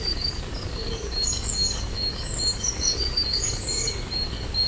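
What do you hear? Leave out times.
Small songbirds chirping and singing.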